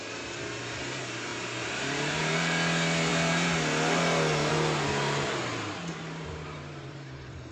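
Small 4x4's engine revving as it spins doughnuts in loose sand: the engine note climbs about two seconds in, holds high and loudest as the vehicle swings close, then drops back about five seconds in, over a steady rush of noise from the tyres churning sand.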